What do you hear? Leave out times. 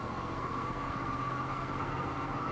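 Moto Guzzi V35's air-cooled V-twin running steadily under way on a climbing mountain road.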